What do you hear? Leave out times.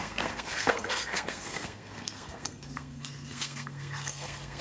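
Handling noise from packing a plastic tiffin box into a fabric school backpack: scattered rustles, scrapes and light knocks.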